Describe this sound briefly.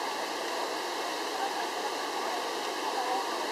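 Trevi Fountain's cascades pouring over the rocks into the basin: a steady rush of falling water. Faint chatter from a crowd of voices sits underneath.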